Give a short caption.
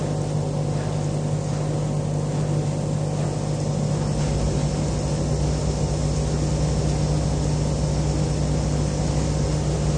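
A steady machine-like hum with a faint hiss.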